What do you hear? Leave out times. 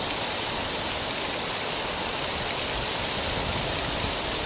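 Heavy rain pouring down, a dense, steady rush that holds even throughout.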